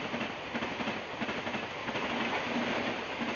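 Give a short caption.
LHB passenger coaches passing close at high speed: a steady rolling roar with a rhythmic clatter of wheels over the rail joints.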